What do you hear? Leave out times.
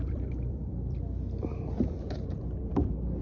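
Kayak being paddled.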